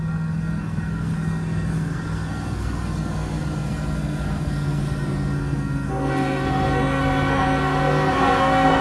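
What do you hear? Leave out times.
Freight locomotives' diesel engines running as the train approaches.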